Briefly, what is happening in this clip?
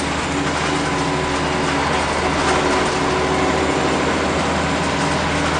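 Scania L94UB bus under way, heard from its rear seats: the rear-mounted nine-litre five-cylinder diesel runs with a steady drone. Several tones in it drift slowly up and down with road speed, over constant road and body noise.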